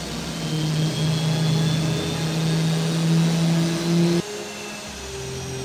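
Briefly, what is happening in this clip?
Fighter jet engines running on the ground during start-up.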